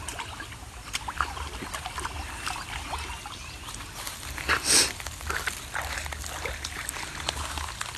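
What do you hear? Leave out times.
Rustling and scraping of footsteps and handling on a dry, leaf-strewn pond bank as two caught fish are lifted from the water, over a steady low rumble.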